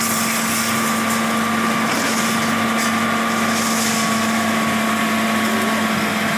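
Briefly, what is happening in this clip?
John Deere 790ELC excavator's diesel engine running steadily while it crunches through the wood and debris of a demolished house, with several crashes.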